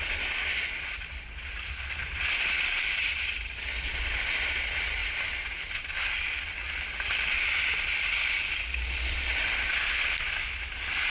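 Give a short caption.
Skis scraping and carving across packed snow.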